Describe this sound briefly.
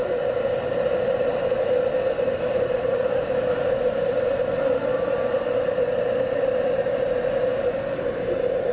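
Hamilton Beach 1-litre stainless steel electric kettle heating water to the boil on its 1500-watt concealed element: a steady rushing noise with a humming note, the sound of the water starting to boil.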